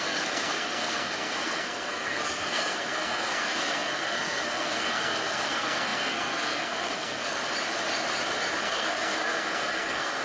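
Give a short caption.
Freight train of a tank wagon and a wooden brake van rolling slowly through yard points and curves. The steel wheels click over rail joints and give a steady high-pitched flange squeal.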